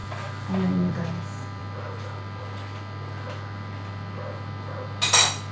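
Metal baking trays clattering as one is set down on another near the end, a single sharp, ringing clank, over a steady low hum.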